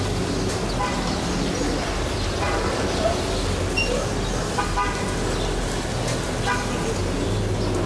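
Street traffic with a steady low vehicle rumble and several short car-horn toots, one every second or two.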